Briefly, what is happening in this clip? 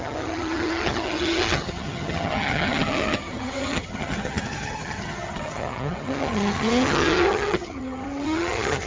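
Drift car sliding through tyre-smoking donuts, its engine revving up and down again and again over the screech of spinning tyres.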